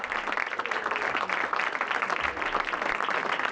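Audience applauding: many hands clapping in a dense, even patter that holds steady throughout.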